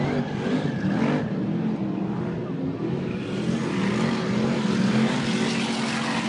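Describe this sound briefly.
Car engine held at high revs in a burnout.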